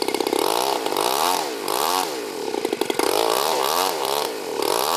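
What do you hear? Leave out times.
RCGF 60cc rear-exhaust two-stroke gasoline engine running on a test stand with a propeller while its carburetor is adjusted with a screwdriver.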